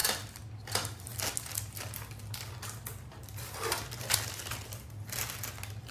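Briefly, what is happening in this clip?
Irregular clicks, taps and plastic crinkling as hands handle a new Brother MFC printer's casing and its plastic packing, over a steady low hum.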